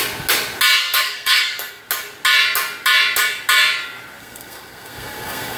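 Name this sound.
sheet metal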